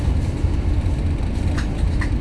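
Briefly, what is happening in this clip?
A ferry's engines running steadily, heard from on board as a deep, even drone with a steady hum above it.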